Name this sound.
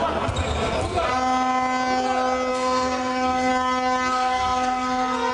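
horn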